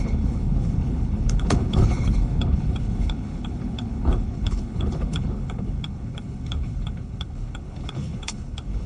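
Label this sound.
car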